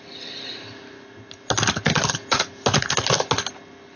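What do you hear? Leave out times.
Typing on a computer keyboard.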